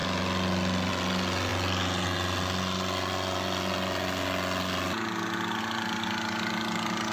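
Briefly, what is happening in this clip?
Diesel engines of two tractors, a red Mahindra Arjun and a blue tractor, running hard under full load as they pull against each other on a drawbar, a loud steady drone.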